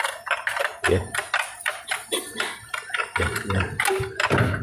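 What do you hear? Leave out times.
Irregular light clicks and metallic clinks of a wrench and plastic wiring connectors being handled on top of an engine. There are many quick ticks, a few louder ones, and no engine running.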